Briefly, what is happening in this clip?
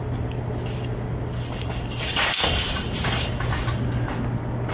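Electric folding-arm awning running out: its motor gives a faint steady hum.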